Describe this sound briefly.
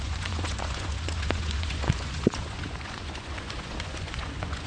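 Steady rain pattering on leaves and on the camera.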